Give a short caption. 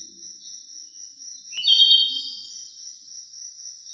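Woodland ambience: a steady high-pitched insect trill runs throughout.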